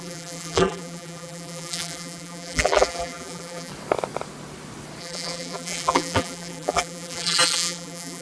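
A baby's spoon and clear food container knocking and clinking against each other and against a plastic high-chair tray as she eats: a series of irregular sharp knocks, with a brief rustling hiss shortly before the end.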